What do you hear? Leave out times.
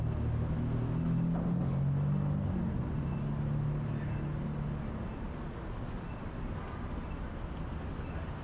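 City street traffic noise.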